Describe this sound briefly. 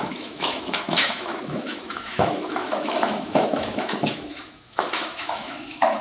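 Miniature dachshund puppies playing: claws clicking and scrabbling irregularly on a hard floor, with a few short puppy vocal sounds.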